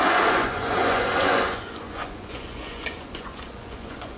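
White ceramic serving platter slid across a tabletop, a grainy scrape in two pushes lasting about two seconds, followed by a few faint clicks.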